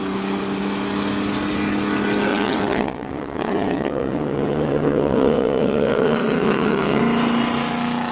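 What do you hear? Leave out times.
Engines of vintage pre-war race cars running hard on the track, their pitch changing several times.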